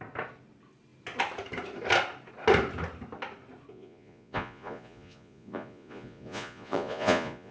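Irregular knocks and clatter of a wooden tray being set down and shifted on a kitchen countertop, with an electric kettle lifted onto it.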